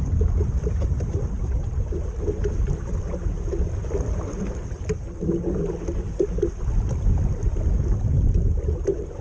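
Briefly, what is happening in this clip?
Water rushing and slapping irregularly against the hull of a 12-foot flat iron skiff running downwind through small waves, with wind buffeting the microphone.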